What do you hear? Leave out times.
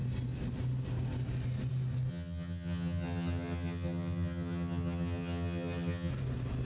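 Double-stack intermodal container cars rolling steadily past: a continuous rumble of steel wheels on rail with a low, even hum throughout.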